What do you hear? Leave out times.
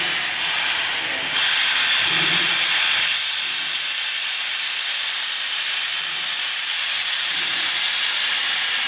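Puffing Billy narrow-gauge steam locomotive hissing steadily as steam blows out low beside its cylinders.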